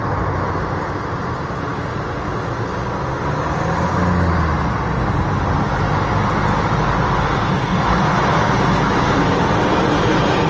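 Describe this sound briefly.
CP 3400-series electric multiple unit running along the line and passing close beneath.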